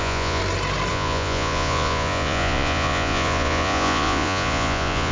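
YTO 604 four-wheel-drive tractor's 60-horsepower diesel engine running steadily under heavy load, pulling a deep three-tine plough through the soil.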